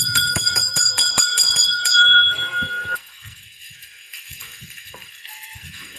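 Metal temple bell struck rapidly and repeatedly, about five strikes a second, its clear ringing tones building over one another. The striking stops about two seconds in and the ring dies away by about three seconds in.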